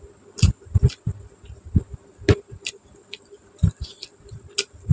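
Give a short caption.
Fingers mixing rice and chicken curry on a steel plate: scattered soft clicks and wet squishes.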